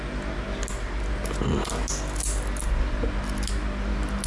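Small sharp metallic clicks and clinks of a Marc Jacobs watch's gold-tone metal link bracelet being handled and fitted back to the case, scattered irregularly about half a second to a second apart.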